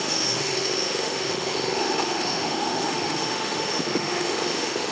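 Steady outdoor background: a low, even hum with a thin, steady high-pitched tone above it, and no distinct animal calls.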